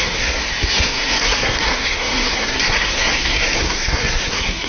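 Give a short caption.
2014 Trance Advanced SX mountain bike ridden over a sandy, rutted dirt trail: steady tyre noise on sand and dirt, with irregular knocks and rattles from the bike as it runs over bumps.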